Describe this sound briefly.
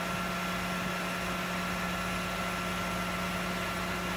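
Steady machinery drone with a constant low hum and a thin fixed whine.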